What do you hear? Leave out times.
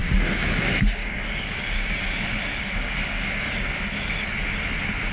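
A vehicle driving along a winding road: steady road and wind noise, broken by scattered knocks and rattles, with a louder stretch of hiss early on.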